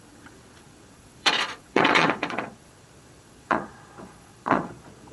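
Metal tools and small carburetor parts being handled and set down during disassembly. There are a few sharp knocks and clinks: a short one, then the loudest, a rattling clatter about one and a half seconds in, and then two single knocks.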